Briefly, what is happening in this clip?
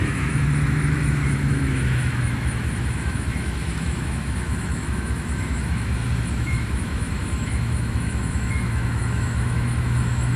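Distant freight train led by two GE AC4400CW diesel-electric locomotives, their V16 diesel engines making a steady low hum.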